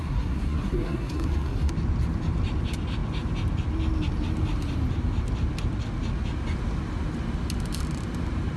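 Steady low road rumble inside a moving car, with two faint short whines and a few light clicks.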